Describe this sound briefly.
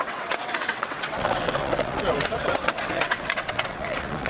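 Skateboards rolling on stone paving, with repeated sharp clacks of boards popping and landing during flatground tricks. Voices and shouts from the crowd mix in.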